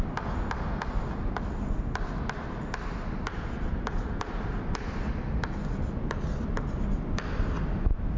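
Chalk writing on a blackboard: scratchy strokes with frequent sharp taps as characters and brackets are written, over a steady low background rumble.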